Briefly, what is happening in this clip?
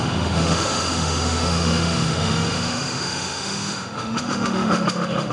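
City street traffic.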